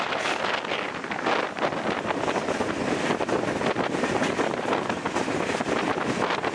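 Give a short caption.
Steady, loud wind rush on the microphone from a camera held out of a moving passenger train, mixed with the train's running noise.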